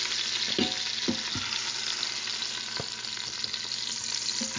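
Beef short ribs sizzling in hot oil in an Instant Pot's stainless steel inner pot on sauté, with tongs clacking against the pot a few times as the seared pieces are lifted out; the sharpest clack comes just under a second in.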